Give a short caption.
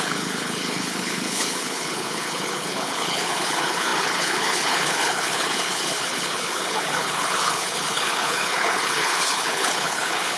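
Steady outdoor background noise.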